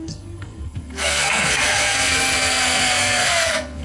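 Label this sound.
drill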